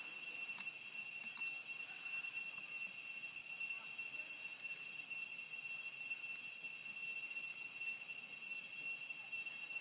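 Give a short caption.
Steady, high-pitched ringing drone of forest insects, an unbroken chorus holding two fixed pitches.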